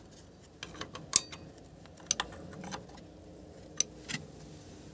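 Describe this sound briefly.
A steel ring spanner on engine bolts, clinking in sharp, irregular metal clicks as it is fitted, turned and repositioned to tighten them.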